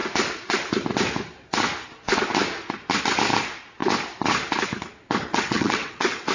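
A string of firecrackers going off on the ground in a fast, uneven run of sharp bangs, about three a second, that stops near the end.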